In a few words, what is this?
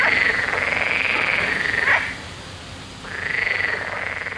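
frog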